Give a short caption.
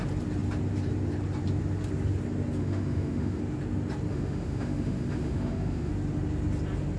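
Passenger train heard from inside the carriage while running, a steady rumble and hum with a constant drone and scattered light clicks and rattles.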